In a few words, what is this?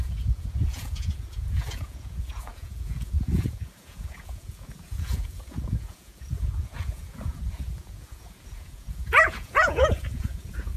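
animal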